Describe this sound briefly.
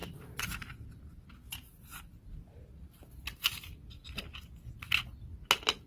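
Thin laser-cut wooden puzzle pieces being handled and fitted together: scattered sharp clicks and taps with rustling between them.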